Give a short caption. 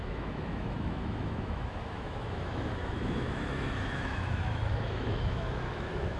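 Steady town-centre traffic noise with vehicles passing, heard from a moving bicycle.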